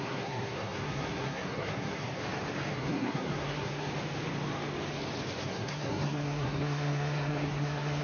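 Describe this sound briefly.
Electric-motor centrifugal water pump running steadily, with the rush and splash of its outflow jet.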